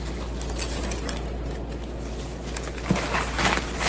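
Newspaper wrapping crinkling and rustling as it is pulled off a potted plant, with a few light rustles at first and louder bursts of crinkling in the last second or so.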